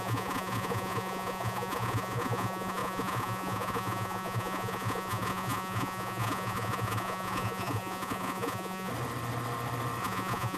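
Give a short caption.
Outdoor central air-conditioner condensing unit running, its compressor and condenser fan making a steady, even hum. The unit is running normally, with both compressor and fan drawing current within their rated range.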